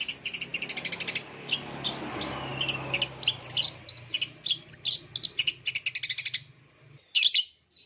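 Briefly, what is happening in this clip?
Long-tailed shrike (cendet) singing.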